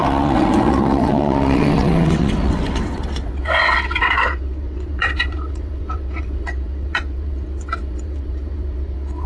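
A vehicle passing and fading away at first. Then a short rattle and a series of light metallic clicks and clinks as a hydraulic floor jack is set and its handle worked under the trailer's axle.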